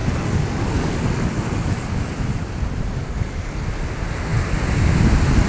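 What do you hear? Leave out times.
Sea waves surging and breaking over a rocky shoreline, with wind buffeting the microphone.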